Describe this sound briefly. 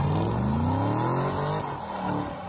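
Chevrolet Camaro doing a burnout: the engine revs up and down in about four surges while the spinning rear tyres squeal.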